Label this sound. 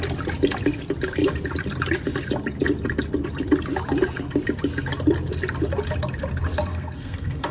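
pouring liquid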